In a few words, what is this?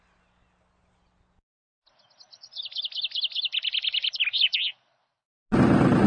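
tractor engine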